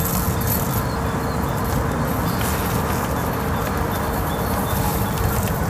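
Husqvarna Automower robotic lawn mower running on the lawn: a faint steady hum over a low, even outdoor rumble.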